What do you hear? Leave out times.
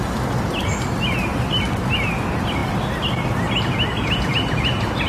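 Steady running noise of a pontoon boat under way on a lake, motor and water together.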